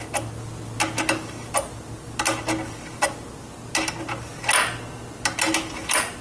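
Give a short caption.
Irregular sharp metallic clicks of a wrench working the clutch cable adjuster on a 1974 Harley-Davidson Shovelhead. The adjuster threads are tight and being worked clean as it turns.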